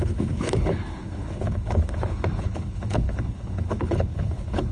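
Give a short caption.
Ignition lock barrel and its key being wriggled and pushed into the steering lock housing.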